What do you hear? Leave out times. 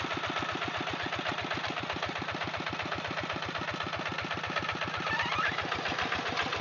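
Kubota RD 85 single-cylinder diesel engine on a two-wheel walking tractor, running steadily as the tractor works through flooded paddy mud, its firing beats fast and even.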